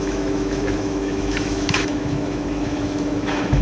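A steady low hum of two pitches in the hall's sound, with a faint click about two seconds in and a heavy low thump near the end.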